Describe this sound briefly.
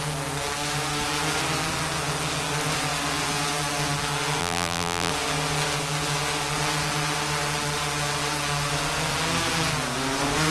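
Multirotor drone's motors and propellers spinning steadily, a hum made of several pitches.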